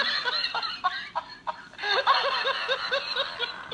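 Recorded laughing voice from a battery-powered rolling plush dog toy, played through its small built-in speaker: runs of quick 'ha-ha-ha' syllables with a short lull in the middle, and a few sharp clicks as the toy rolls over.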